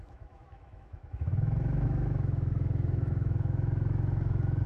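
Motorcycle engine running steadily under the rider, getting louder about one and a half seconds in and then holding an even, low pulsing note.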